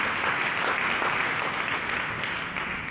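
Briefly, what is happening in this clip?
Concert-hall audience applauding to greet the conductor before a symphony.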